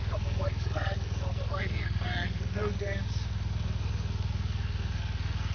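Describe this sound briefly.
BMW R 1200 GS Adventure's boxer twin engine idling steadily.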